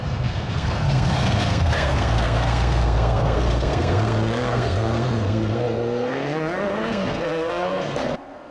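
Subaru Impreza rally car's turbocharged flat-four coming through a gravel hairpin, with a hiss of spraying gravel and tyre scrub. It then revs hard as it accelerates away, its pitch climbing again and again. The sound cuts off suddenly near the end.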